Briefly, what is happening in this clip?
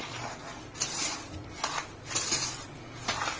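Wooden spoon stirring powdered sugar into roasted gram flour in a metal bowl.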